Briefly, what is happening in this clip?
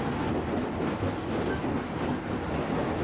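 Running sound of a JR Kyushu 415 series 500-subseries electric multiple unit under way between stations: a steady rumble of wheels on rails and running gear.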